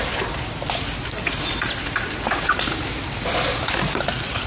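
Dry leaf litter and twigs crackling in quick, irregular clicks as macaques shift and reach on the ground, with one louder snap about four seconds in.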